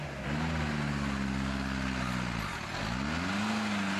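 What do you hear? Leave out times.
Off-road jeep engine revving hard, its pitch climbing and dropping several times.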